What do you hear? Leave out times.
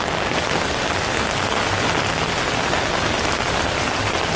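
Steady heavy rain falling, with the close patter of many individual drops and a faint low hum underneath.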